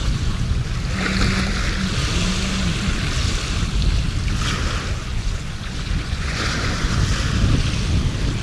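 Wind rumbling on the microphone, with water splashing or washing in swells every two to three seconds.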